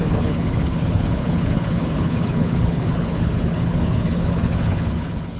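Tractor and pneumatic seed drill running steadily with a constant engine-and-blower hum, fading out in the last second.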